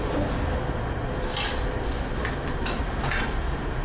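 Handbags being handled and pulled apart: a few short, sharp clicks and rustles over a low steady room hum.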